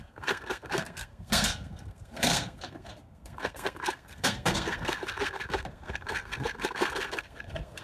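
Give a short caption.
A vehicle running.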